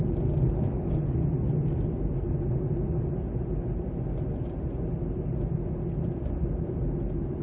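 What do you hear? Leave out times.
Steady engine and tyre rumble of a car driving along a town street, heard from inside the cabin.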